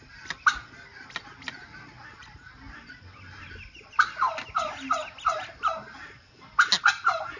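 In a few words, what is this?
guineafowl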